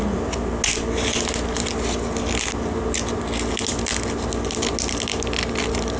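Crispy roast pig skin on a lechon head cracking and crackling as it is broken open. There is one sharp crack about half a second in, then a run of small, quick crunchy crackles as fingers pull the brittle skin apart.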